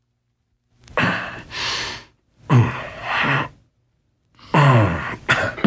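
A man grunting and exhaling hard with strain, two long effortful breaths and then a falling groan near the end, as he heaves a very heavy Yule log into the grate on an old played-back recording.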